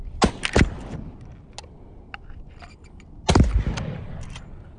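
Lever-action .30-30 rifle: two sharp metallic clacks in quick succession under a second in, like the lever being worked, then a single loud shot about three and a half seconds in that rings out with an echo.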